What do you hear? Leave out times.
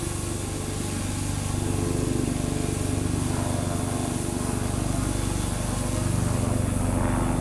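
Tarot T960 hexacopter's electric motors and propellers humming steadily in flight, heard first from the ground.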